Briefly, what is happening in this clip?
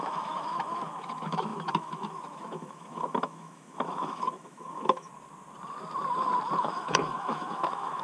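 RC rock crawler's brushed electric motor whining steadily as it crawls over rock, with tyres and chassis scraping and knocking on stone.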